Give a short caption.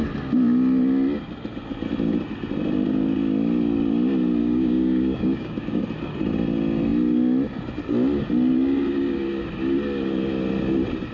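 2021 KTM 300 XC-W's single-cylinder two-stroke engine under way off-road, its revs rising and falling again and again with brief drops as the throttle is worked.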